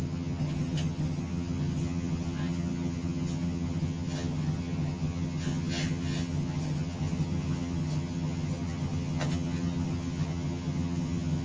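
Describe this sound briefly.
Steady low rumble inside a jet airliner's cabin as the aircraft taxis slowly, with a few faint clicks scattered through it.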